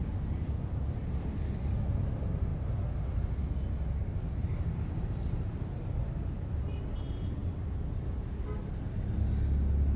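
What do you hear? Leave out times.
Roadside traffic: motorbikes and cars running and passing in a steady rumble.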